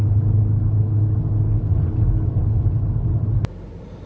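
Loud, steady low rumble of a car driving, heard from inside the cabin. It cuts off suddenly with a click near the end.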